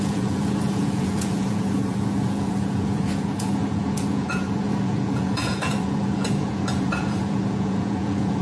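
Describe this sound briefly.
A metal spatula and fork tapping and scraping in a non-stick frying pan as a cooked egg is lifted out onto a plate, with a few sharp clinks.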